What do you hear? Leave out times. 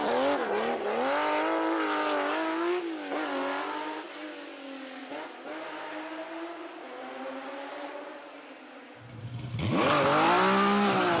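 Porsche 911 SC RS rally car's air-cooled flat-six engine revving hard and falling back again and again through gear changes and corners, heard across several separate passes.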